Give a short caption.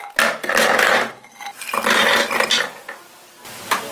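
Food processor grinding digestive biscuits and walnuts into crumbs. First come several short clattering bursts.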